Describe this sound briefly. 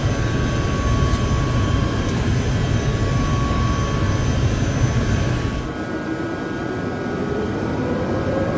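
Airbus A380 jet engines heard from inside the cabin while the airliner taxis.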